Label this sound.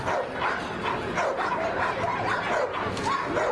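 dog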